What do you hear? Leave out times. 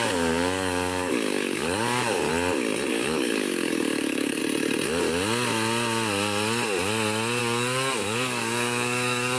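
Large two-stroke chainsaw cutting lengthwise through a huge log, the engine at full throttle and bogging under load.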